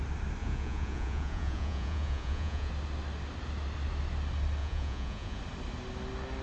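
Water pouring over a small waterfall into a river pool, a steady rushing hiss. Under it a deep rumble stops about five and a half seconds in, and a faint rising hum comes in near the end.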